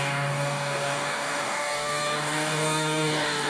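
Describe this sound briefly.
Scratch-built fun fly RC model aeroplane's engine running in flight.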